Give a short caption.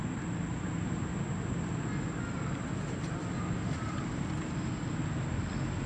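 Steady outdoor background noise.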